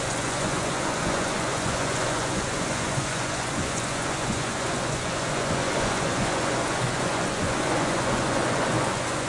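Rain from a tropical storm band falling steadily, a dense, even hiss.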